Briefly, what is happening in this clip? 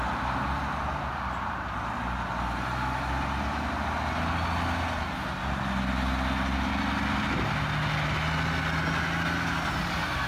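Diesel engine of a loaded Kenworth K100 cabover semi-truck pulling away and accelerating.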